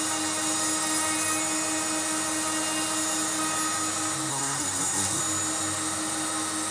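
isel CPM 2018 mini CNC router cutting a clearing pass in a block of wood, its spindle running steadily while the axes move the bit through the cut, together with a Henry vacuum running as dust extraction. One hum holds a single pitch throughout, and lower tones shift every second or so.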